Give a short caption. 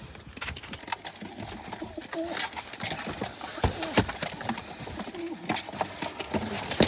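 Pigeons cooing inside ventilated cardboard bird-shipping boxes, among knocks and scrapes of the boxes being handled and loaded into a car.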